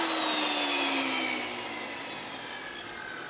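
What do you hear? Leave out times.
10-inch Craftsman table saw switched off and spinning down: the motor and blade run steadily.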